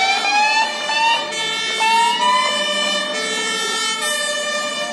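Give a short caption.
Fire engine siren sounding loudly.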